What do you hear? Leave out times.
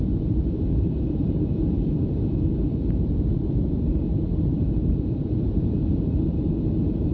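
Cabin noise of a Boeing 737-500 in flight, heard from inside at a window seat: the steady, deep rumble of its CFM56 engines and the airflow, with faint steady tones above it.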